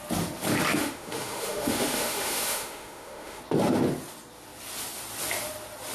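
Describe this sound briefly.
Plastic wrapping rustling and a cardboard box being handled as a folded baby stroller is pulled out and unwrapped.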